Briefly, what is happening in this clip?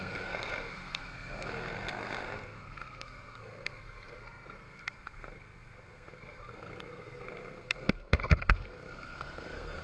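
Motorcycle running as it is ridden along a wet road, with wind and road noise on the camera.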